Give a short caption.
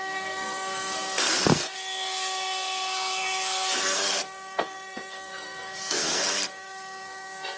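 A handheld electric drill whining at a steady pitch as it bores holes through a lathe faceplate into a wooden block. It stops and spins up again several times between holes.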